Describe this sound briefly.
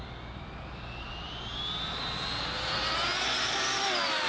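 Arrma Felony 6S brushless 1/7-scale RC muscle car at full speed on a speed run.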